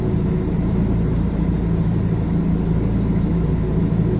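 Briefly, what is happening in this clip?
Mercedes-Benz OM 457 LA inline-six diesel of an O-500MDA articulated bus idling steadily.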